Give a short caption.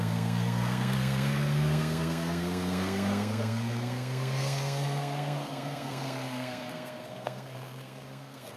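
Sport motorcycle engines idling steadily at close range.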